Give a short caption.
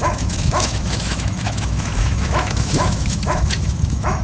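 A dog barking in repeated short runs, over a steady high-pitched whine.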